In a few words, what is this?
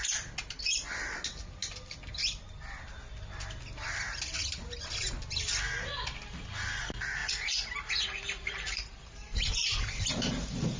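budgerigar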